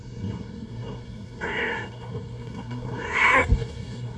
Sound effects > Animals
This sound was recorded with my Samsung Galaxy S23+ using the mobile app WaveEditor and finessed with Adobe Audition.